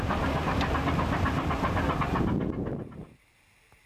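A ship's engine running steadily as the vessel moves through the water, cutting off abruptly about three seconds in; after that only a faint low background remains.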